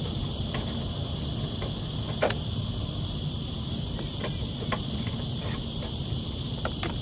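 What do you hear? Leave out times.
Steady high-pitched insect chorus over a low rumble.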